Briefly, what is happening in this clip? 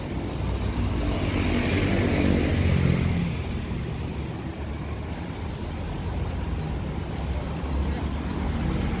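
City street traffic: buses and cars driving past on the road beside the pavement.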